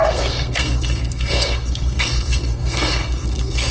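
Wet grated chayote squelching as it is squeezed and kneaded by hand in a stainless steel bowl, water dripping as the excess liquid is pressed out. One sharp tap stands out a little under a second in.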